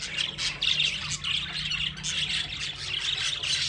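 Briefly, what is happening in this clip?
Cockatiel chattering and squawking without a break, a dense stream of short harsh calls.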